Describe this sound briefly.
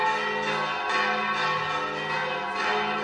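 Church tower bells ringing in a continuous peal, with many strikes overlapping and their tones ringing on together.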